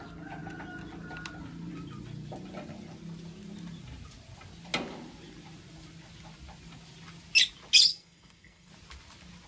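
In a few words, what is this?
lovebird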